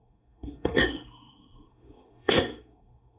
Sound effects > Objects / House appliances
A tin metal lid opening and closing.